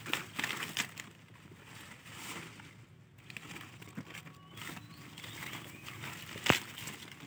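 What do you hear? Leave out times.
Leafy branches rustling and a plastic sack crinkling as fruit clusters are stripped off by hand and dropped into the sack, in irregular bursts.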